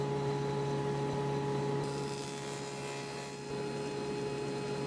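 Table saw running with a steady hum, its blade making a shallow half-lap pass through a wood piece fed in with a miter gauge.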